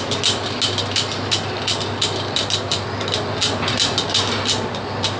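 Stainless steel wire whisk beating gram-flour batter in a ceramic bowl, the wires clicking against the bowl's side about three times a second in an uneven rhythm.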